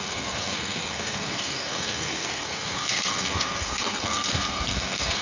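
Open-air ambience at the pond's edge: a steady high-pitched whine over a low wind rumble, with faint bird calls and a few light clicks in the second half.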